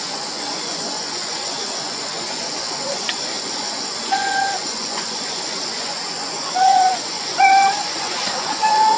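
Steady high-pitched drone of forest insects. From about halfway through, a few short, clear calls come in, each a single held note.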